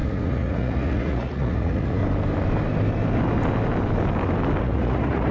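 Motorcycle engine pulling under acceleration, its pitch climbing, with a short break about a second in before it picks up again. Wind rushes over the microphone in the rider's helmet, growing louder as speed builds.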